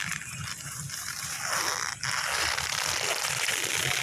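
Leaves of a tied-up durian seedling and plastic raffia string rustling and crinkling as they are handled, growing steadily louder.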